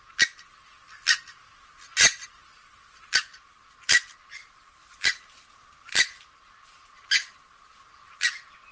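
Grey-headed swamphen giving a series of short, sharp call notes, about one a second, some louder than others.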